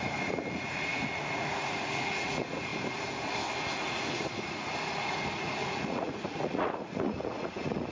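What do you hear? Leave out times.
Airbus A320 jet engines whining steadily at taxi power as the airliner taxis and turns onto the runway, a thin high tone over a broad rush, with wind buffeting the camera's built-in microphone.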